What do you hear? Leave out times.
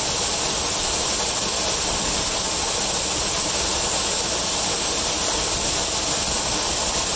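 Waterfall heard close up, water falling onto rocks and splashing into a pool in a steady, even rush.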